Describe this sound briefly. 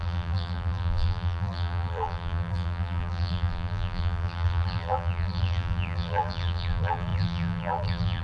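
Woodland birdsong: many birds chirping.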